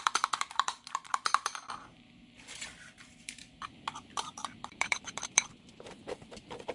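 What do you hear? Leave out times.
A metal spoon stirring egg batter in a ceramic bowl: faint scraping.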